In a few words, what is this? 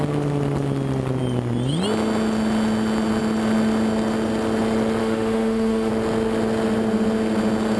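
RC airplane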